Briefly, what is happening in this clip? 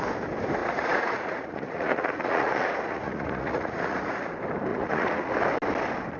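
Skis scraping and hissing over groomed snow on a downhill run: a continuous rushing sound that swells and eases with the turns, mixed with wind buffeting the helmet-mounted camera's microphone.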